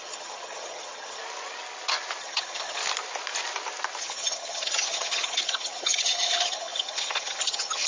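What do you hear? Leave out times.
Dry tall grass rustling and crunching as someone wades through it handling trash, in scattered crackles that grow denser.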